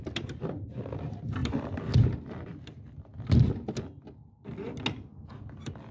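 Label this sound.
footsteps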